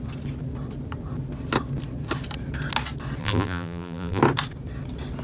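A handful of light clicks and taps, the loudest about four and a half seconds in, as a graphics card is handled and turned over on a wooden bench while its cooler is being unscrewed.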